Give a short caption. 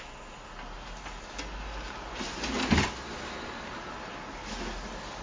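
Handling knocks and thumps as a wooden board and blocks are set down and shifted on a wooden floor.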